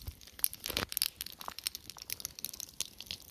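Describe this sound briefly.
Fire crackling as a pile of sneakers burns: a dense, irregular run of sharp pops and clicks over a low rumble.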